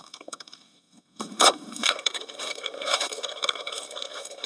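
Hands handling small items and a plastic wrapper on a workbench: near silence at first, then two sharp clicks about a second and a half and two seconds in, followed by scratchy rustling with small clicks.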